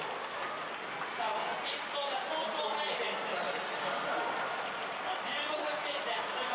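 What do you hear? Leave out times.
Indistinct voices of people talking in a stadium, several overlapping at once with no clear words, at a steady level.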